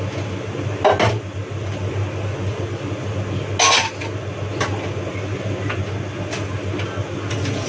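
Dishes and a steel pot clinking and clattering as they are washed and set down at a kitchen sink: two sharp clinks about half a second in and a louder clatter about three and a half seconds in, with a few light taps after. A steady low hum runs underneath.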